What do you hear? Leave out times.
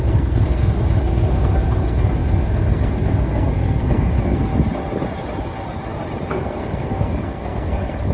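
Class 50 diesel locomotive 50026's English Electric 16CSVT V16 diesel engine idling.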